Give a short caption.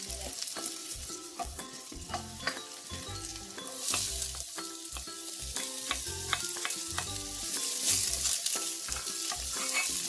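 Minced garlic and chopped onion sizzling in oil in a stainless-steel wok, with a spatula scraping and tapping against the pan as it is stirred.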